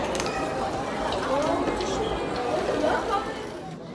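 Indistinct chatter of many voices, with a couple of short clicks about half a second in.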